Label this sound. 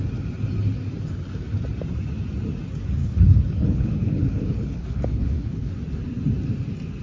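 thunder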